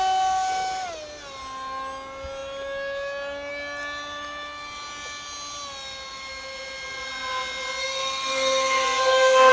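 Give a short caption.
Radio-controlled model MiG jet flying overhead, its engine giving a steady high whine with many overtones.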